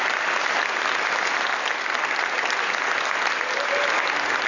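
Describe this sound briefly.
Audience applauding steadily: dense clapping from a large crowd.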